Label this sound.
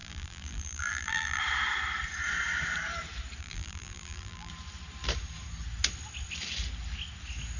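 rooster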